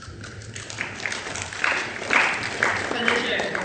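Audience clapping in a hall, scattered claps building after the start, with voices mixed in partway through.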